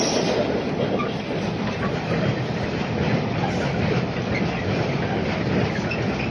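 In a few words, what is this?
freight train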